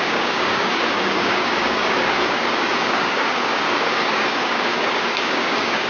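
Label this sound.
rain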